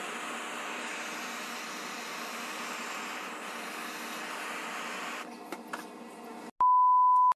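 Handheld butane torch flame hissing steadily while searing the surface of a thick giant-squid fillet, stopping about five and a half seconds in, followed by a couple of faint clicks. Near the end a loud, steady single-tone beep sounds for under a second.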